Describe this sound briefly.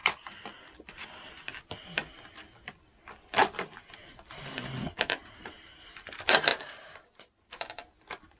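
Small scissors snipping and clicking at irregular intervals as they cut the ties holding a fashion doll in its packaging, with light rustling of plastic between the snips.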